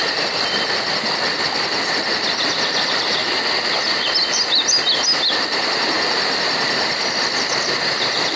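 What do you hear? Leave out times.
Steady high insect trilling.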